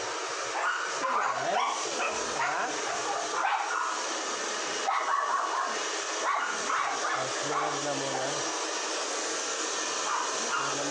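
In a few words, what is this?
hair dryer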